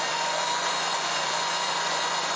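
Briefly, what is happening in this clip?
Lucas Mill portable sawmill running at full speed and sawing a slab from a madrone burl: a loud, steady engine-and-saw noise with a high steady whine.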